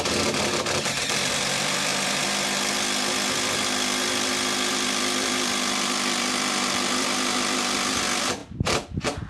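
Power drill running steadily under load for about eight seconds, driving a Tapcon concrete screw through the TV wall mount into the stone, then a few short trigger blips before it stops.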